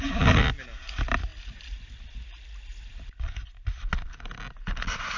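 Shallow creek water running over a gravel riffle, under a steady low wind rumble on the microphone, with a few brief scuffs and rustles at the bank.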